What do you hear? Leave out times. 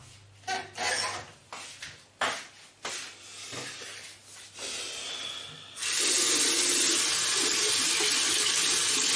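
A few clunks and knocks.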